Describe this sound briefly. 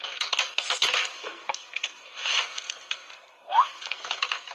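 Pliers working on copper refrigeration tubing at a fridge compressor: a dense run of small metallic clicks, crackles and scrapes.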